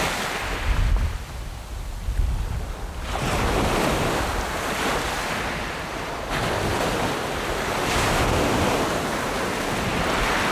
烏崁里, Magong City - Small beach
Small beach, Sound of the waves
Zoom H6 + Rode NT4
Penghu County, Magong City, 23 October 2014